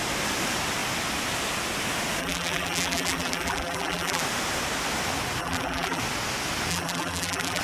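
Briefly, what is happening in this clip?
Flooded, muddy creek swollen by Tropical Storm Lee's rains, pouring in whitewater over the remains of a dam: a loud, steady roar of rushing water.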